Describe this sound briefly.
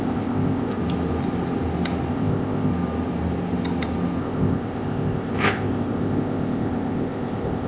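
Steady background hum with a few held tones, like a fan or air conditioner running in a small room.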